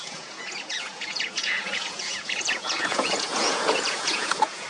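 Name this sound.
birds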